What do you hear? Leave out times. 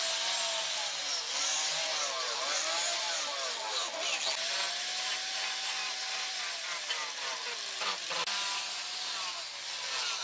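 Handheld angle grinder running, its disc grinding a steel knife blade and throwing sparks. The motor's whine dips and recovers over and over as the disc is pressed into the steel and eased off.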